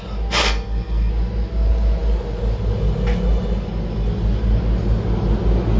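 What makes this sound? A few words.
rumble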